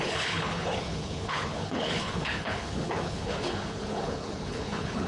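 Metal ladle scraping and stirring thick mutton masala in a large metal pot: a series of irregular scrapes and clanks of metal on metal.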